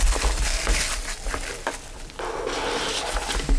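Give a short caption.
Hands opening a trading-card box.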